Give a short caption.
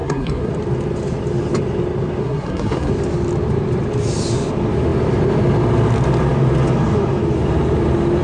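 Mercedes-Benz Actros truck's diesel engine running steadily as heard inside the cab while the truck drives slowly.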